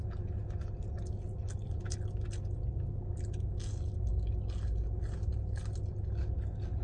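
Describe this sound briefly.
A person chewing crunchy food close to the microphone, with many short crisp crunches, over a steady low hum.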